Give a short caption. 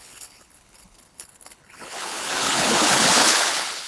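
Small sea waves washing up on the beach.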